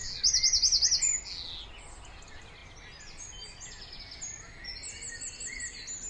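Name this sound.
birds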